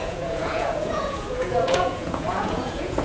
Soundscapes > Urban
Library point 002
Eindhoven public library, point 2 / / / 11:45 - 11:50. ...Wednesday November 12 2025!! Recorded with my ZOOM H5 Decibel: 39.4 - 48.9, quiet footsteps people occasionally scanning through the books and Frequent sounds: conversations between librarian and librarian or librarian to visitor, wheels of walking frames for old people